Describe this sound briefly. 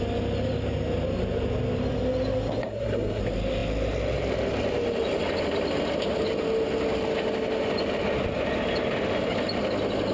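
Excavator's diesel engine running steadily while the boom digs and swings, with a steady whine over the low engine drone.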